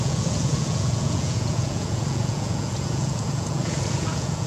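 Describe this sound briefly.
A motor vehicle's engine running low and steady, slowly fading away.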